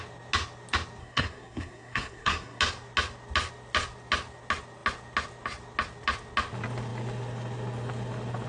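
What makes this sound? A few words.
knife chopping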